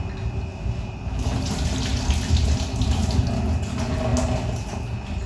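Water running, a steady rushing hiss that starts about a second in and fades near the end, over a low background rumble.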